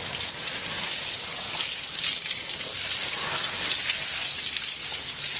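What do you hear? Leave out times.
Pressure-washer jet hissing and spattering against a heavy truck's rear wheel hub and brake assembly, washing out brake dust and grime.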